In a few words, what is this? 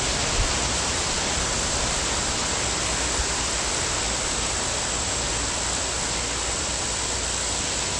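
background noise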